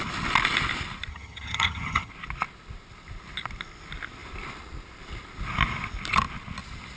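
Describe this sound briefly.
Snowboard sliding and carving down packed snow, a rough scraping crowded with sharp knocks and rattles.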